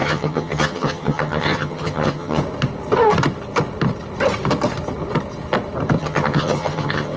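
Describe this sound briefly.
Modified Miele toy washing machine tumbling a toy turtle in soapy water: fast, irregular clattering and knocking with sloshing as the drum turns.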